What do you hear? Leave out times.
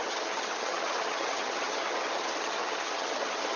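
Heavy rain falling steadily: an even hiss of many drops, with no thunder.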